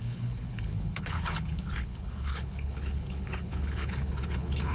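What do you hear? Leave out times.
A man biting and chewing crispy fried chicken, with many small sharp crunches and crackles from the breaded coating, over a steady low hum.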